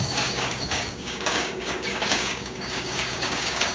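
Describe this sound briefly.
Kittens scrambling on and through a fabric cat play tunnel: rustling of the tunnel's nylon, scrabbling paws and soft knocks, in a rapid, irregular stream.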